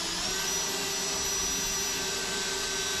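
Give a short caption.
Cordless drill boring a 1/8-inch pilot hole through a fiberglass boat hull: three short trigger blips.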